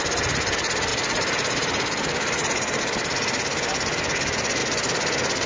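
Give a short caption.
Steady outdoor rushing hiss of wind on the microphone.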